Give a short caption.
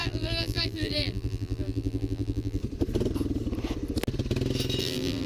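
Quad bike engine running with an even pulse at low revs.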